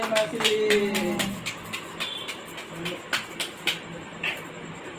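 Hand claps, a few a second and uneven, stopping about four seconds in, with a voice trailing off over the first second and a half.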